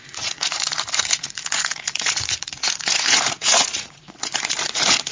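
Clear plastic wrapper of a 1991 Pro Set Series 2 football card pack crinkling and tearing as the pack is opened by hand, in an irregular run of crackles, loudest a little past halfway.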